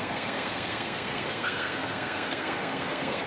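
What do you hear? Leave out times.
Sawmill edger line running: a loud, steady clatter of chain conveyors, rolls and saws.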